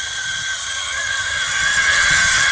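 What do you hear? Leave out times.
Radio-controlled scale model helicopter, a Revell 1/32 SA330 Puma kit conversion, flying.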